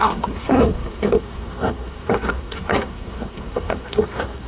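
Chewing a piece of raw aloe vera gel: short, irregular wet squishes and clicks every third to half second.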